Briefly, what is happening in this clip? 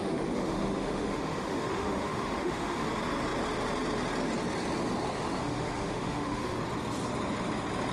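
Diesel train engine running with a steady low throb.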